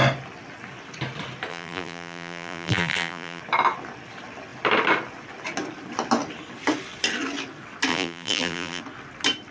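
A metal spoon scraping and clinking against a wok in irregular strokes as a sauce is stirred.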